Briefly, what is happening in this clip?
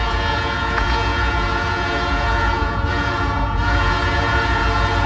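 Norfolk Southern locomotive air horn sounding as a chord.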